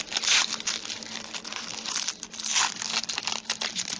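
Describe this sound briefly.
Foil trading-card pack wrappers crinkling and crackling as packs are opened and cards handled, with a few louder crackles. A faint steady hum sits underneath.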